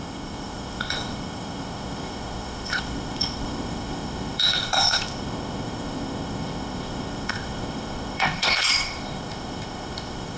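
Tableware being handled: a scattering of light clinks and knocks, with two louder clusters about four and a half and eight and a half seconds in.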